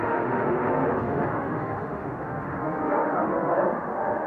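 Jet engines of a pair of fighter jets passing overhead: a loud, steady roar that swells a little near the end.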